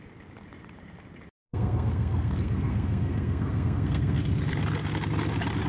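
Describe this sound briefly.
Pickup truck engine running as it drags a fallen wooden utility pole by a chain along the pavement, with a long scraping of the pole on the road.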